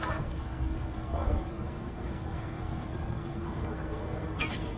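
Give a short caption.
Busy street-market stall ambience: a murmur of voices over a steady low hum.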